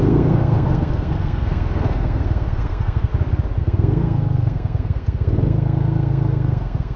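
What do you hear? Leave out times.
An engine running under way, its pitch rising and falling as it speeds up and eases off, over a rushing noise.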